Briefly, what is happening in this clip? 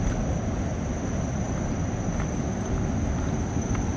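Insects calling in one unbroken, high-pitched tone, over a low rumble of background noise.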